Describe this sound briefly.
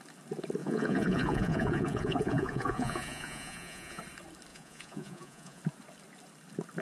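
Scuba regulator exhaust.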